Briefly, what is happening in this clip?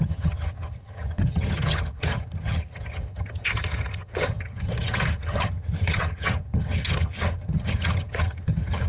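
Crunchy slime being squeezed, stretched and kneaded by hands, giving a dense, irregular run of small clicks and pops.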